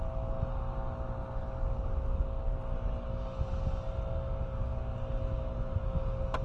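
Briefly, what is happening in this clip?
Wind buffeting the camera microphone on open water: a heavy low rumble under a steady hum.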